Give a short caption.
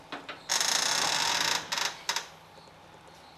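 Range Rover Classic bonnet being opened by hand: metal clicks and knocks as the latch is released and the bonnet is lifted and propped.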